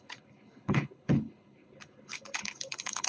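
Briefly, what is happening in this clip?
Light clicks.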